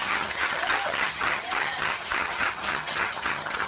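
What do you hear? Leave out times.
Congregation applauding, with a few voices calling out.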